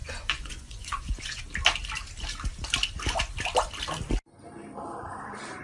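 Water splashing and sloshing in a bathtub: many quick small splashes and drips, cutting off suddenly about four seconds in.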